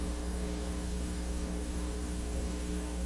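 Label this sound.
mains hum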